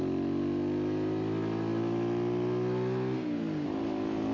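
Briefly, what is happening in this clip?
Zontes U1 125's single-cylinder engine running through a Turbokit GP H3 aftermarket exhaust while riding.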